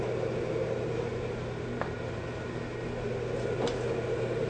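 Steady mechanical hum and rush of a commercial wok range, with a light utensil click about two seconds in.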